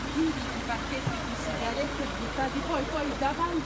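Several people talking in the background in Italian, with a steady low hum underneath.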